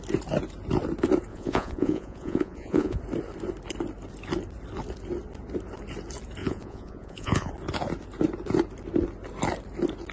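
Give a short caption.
Close-up biting, crunching and chewing of edible clay and chalk.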